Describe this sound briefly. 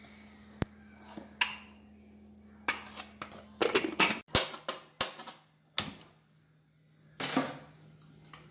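Aluminium pressure cooker being closed and set on a gas burner.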